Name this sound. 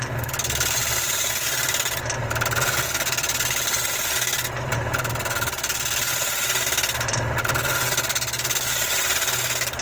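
power tool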